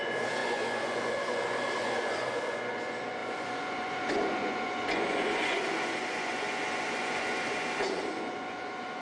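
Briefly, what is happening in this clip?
Cincinnati Gilbert Model J horizontal boring mill running under power.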